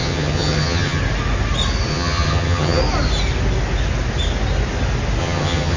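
Small birds chirping in the background: short, high, arched calls repeated roughly once a second, over a steady low rumble.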